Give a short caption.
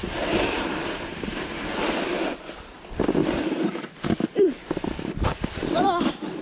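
Snowboard sliding and scraping over packed snow, with wind on the microphone; the noise rises and falls in level through the run.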